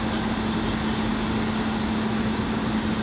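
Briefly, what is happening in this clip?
Steady machinery hum with one constant low tone over a broad even rumble, unchanging throughout.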